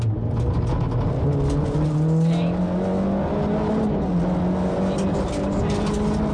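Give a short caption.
Renault Clio Williams rally car's 2.0-litre four-cylinder engine at full throttle, heard from inside the cabin.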